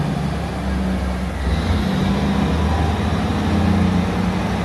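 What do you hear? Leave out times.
Class 158 diesel multiple unit pulling out under power.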